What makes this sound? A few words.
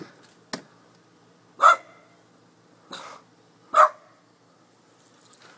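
dog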